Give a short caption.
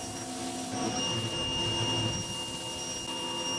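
Ryobi 1600 PSI electric pressure washer running, its motor and pump giving a steady whine over the hiss of the water jet on concrete.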